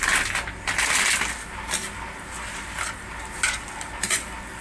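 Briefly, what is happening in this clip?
A spoon stirring a moist filling of flaked milkfish, grated carrot, egg and breadcrumbs in a stainless steel bowl.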